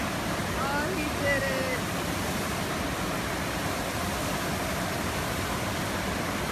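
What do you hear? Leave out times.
Steady rush of water streaming over the ride surface of an indoor standing-wave surf simulator.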